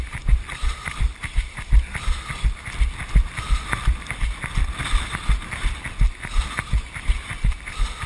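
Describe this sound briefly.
Running footsteps on a wet paved path, picked up by an action camera worn by a runner.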